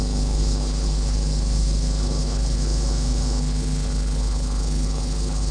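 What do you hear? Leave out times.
Steady electrical mains hum with a stack of evenly spaced overtones and a faint hiss, unchanging throughout; an empty court with no play going on.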